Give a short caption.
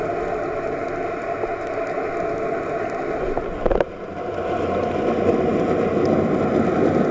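Muffled underwater noise picked up through a camera's waterproof housing, a steady hum.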